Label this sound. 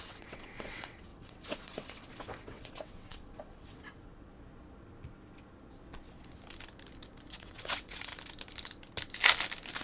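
foil wrapper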